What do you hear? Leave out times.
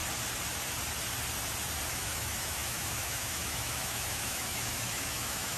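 Steady rushing of the Hines Waterwall: a sheet of water pouring down the tall grooved walls and splashing into the shallow basin below.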